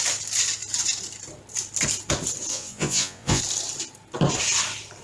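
Clear plastic film over a diamond painting canvas crinkling as hands smooth the canvas and turn it on a wooden table, with several light taps and knocks along the way.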